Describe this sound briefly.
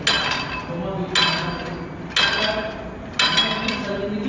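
Gym cable machine clanking with each repetition.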